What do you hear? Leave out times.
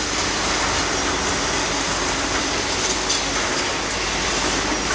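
Heavy diesel excavators running at a demolition site, with a steady low engine drone.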